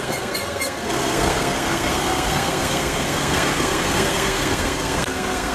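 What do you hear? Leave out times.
Small off-road utility vehicle's engine running steadily as it drives along.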